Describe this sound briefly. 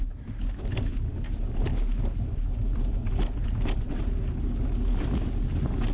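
Wind buffeting a GoPro's microphone while riding a mountain bike down a dirt trail: a steady low rumble with frequent small clicks, knocks and rattles from the bike going over rough, rocky ground.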